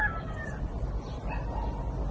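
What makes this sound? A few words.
animal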